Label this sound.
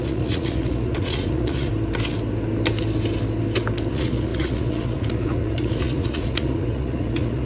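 palette knife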